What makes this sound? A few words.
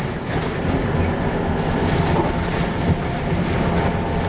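bus engine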